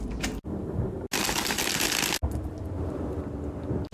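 Rapid, crisp crackling for about a second, from dry, crunchy bhel puri ingredients (puffed rice, sev, puri) being handled and mixed.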